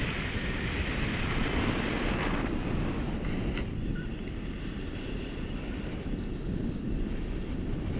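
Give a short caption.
Airflow buffeting the camera microphone during a tandem paraglider flight, a loud continuous low rumble that swells and eases.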